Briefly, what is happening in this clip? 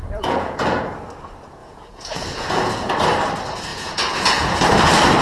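Feral hog squealing, along with the metal cage trap and livestock trailer rattling and clanking as the hog is moved from the trap into the trailer.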